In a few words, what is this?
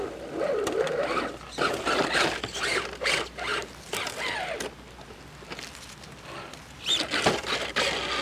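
RC car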